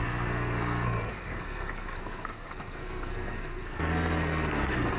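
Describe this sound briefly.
Mini Cooper R52 convertible driving on a mountain road, heard from outside by the front wheel.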